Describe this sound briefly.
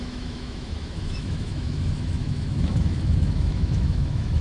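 A single-engine propeller plane's engine and propeller running, heard from inside the cockpit while the plane rolls along the runway.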